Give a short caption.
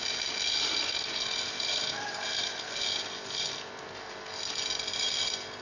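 Crisp fried gram-flour fritters (phulkiyan) rattling and rustling against a ceramic plate as a hand pushes them off into a bowl of yogurt, in several short spells.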